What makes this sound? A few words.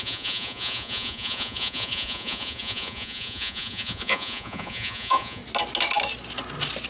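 power tool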